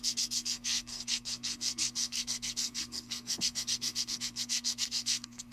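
Small plastic model-kit part rubbed back and forth on a sanding sponge block, a fast even scraping of about six strokes a second that stops shortly before the end.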